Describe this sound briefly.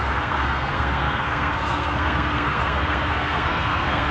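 Steady outdoor background noise with a low rumble and a faint steady hum, like distant traffic, with a few faint bird chirps.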